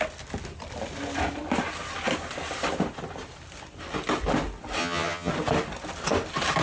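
Cardboard packaging being handled: irregular knocks, taps and rustles as boxes are moved and the inside of a cardboard shipping box is rummaged through.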